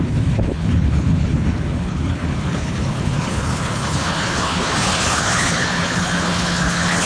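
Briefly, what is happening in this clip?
Wind-driven rain beating on a car, heard from inside the cabin over the low hum of the idling engine.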